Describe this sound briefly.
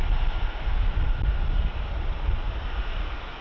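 Boeing KC-135 Stratotanker taxiing, its four CFM56 turbofan engines running with a faint steady whine over a heavy low rumble. Wind buffets the microphone, so the rumble rises and falls.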